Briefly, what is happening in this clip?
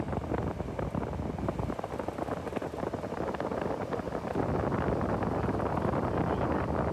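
Fan of a 1960s Westinghouse Custom Mobilaire 5000 window air conditioner running on high, fan only, the compressor not cutting in with the thermostat turned all the way down.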